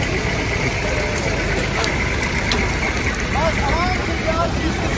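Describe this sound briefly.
Off-road vehicle engine idling steadily.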